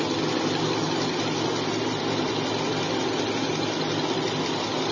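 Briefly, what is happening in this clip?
XY-TQ-G semiautomatic maxi-roll slitting and rewinding machine running: a loud, steady mechanical hum with constant low tones that does not change, as tissue paper runs past its row of circular slitting blades.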